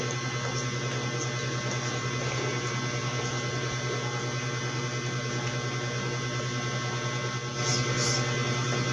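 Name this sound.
mains hum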